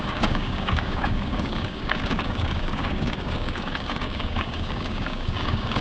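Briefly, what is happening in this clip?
Electric mountain bike rolling along a dirt trail: a steady rough crunch of tyres on dirt and gravel, mixed with wind rumbling on the microphone.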